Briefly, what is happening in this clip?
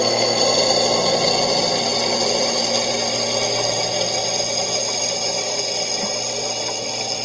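Boat engine and propeller heard underwater: a steady hum of many tones that slowly drop in pitch and fade, as from a boat moving away.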